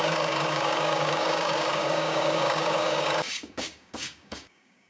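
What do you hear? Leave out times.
Scroll saw running and cutting a wooden strip: a steady buzz from the reciprocating blade over a low hum.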